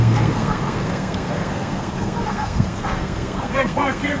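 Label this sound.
vehicle engine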